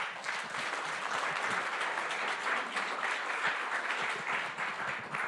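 Audience applauding, starting abruptly and thinning out near the end.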